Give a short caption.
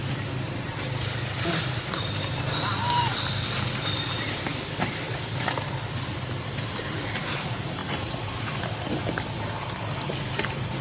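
Steady, even chorus of insects, shrill and unbroken.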